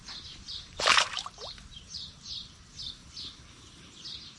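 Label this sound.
fish splash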